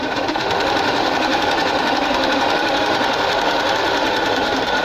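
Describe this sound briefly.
Victoria Nuzstitch ZZ-570 sewing machine stitching a side of a buttonhole, a fast, even run of stitches.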